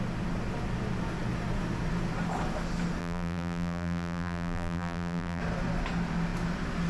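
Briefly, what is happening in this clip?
Steady roar of a commercial gas wok range and its exhaust hood running, with a low, even hum underneath.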